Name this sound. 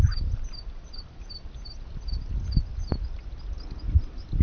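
bird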